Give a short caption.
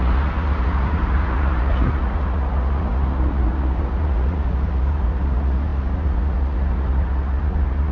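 Street traffic running steadily beside the pavement, with a constant low rumble.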